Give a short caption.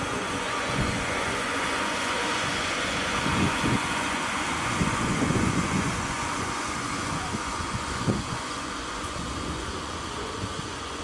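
Electric blower keeping an inflatable bounce house inflated, running with a steady whooshing noise and a thin steady hum, broken by irregular low rumbling thumps.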